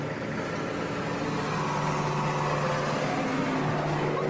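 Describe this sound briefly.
Snowplough vehicle's engine running steadily under load while ploughing snow, heard from its cab.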